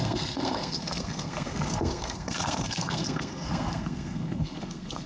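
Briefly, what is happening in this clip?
A paddle working through shallow water beside a small boat.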